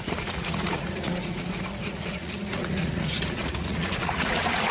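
Wheels of a child's push-along trike rolling over a rough gravel towpath: a steady rumble with scattered crunches and clicks, growing louder near the end as the trike heads into a puddle.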